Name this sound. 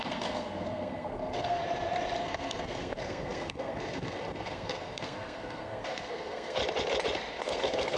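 airsoft rifle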